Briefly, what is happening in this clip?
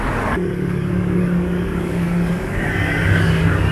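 City road traffic: cars driving past in waves that swell and fade, over a steady low hum.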